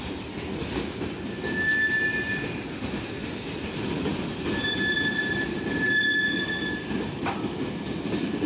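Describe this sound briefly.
An EMD GP38-2 diesel locomotive rolls past close by.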